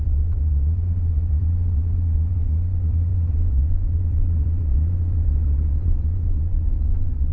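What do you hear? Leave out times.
A moving SUV, with a steady low rumble of engine and road noise and no change in pace.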